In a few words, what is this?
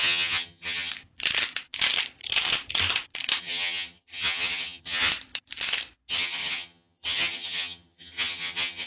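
clay cracking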